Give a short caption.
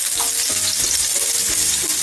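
Chopped onions sizzling in hot olive oil in a wok, with scattered sharp crackles.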